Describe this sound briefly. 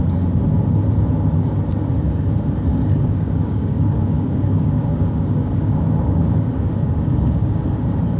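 Steady low rumble of a car's engine and tyres heard from inside the cabin while driving.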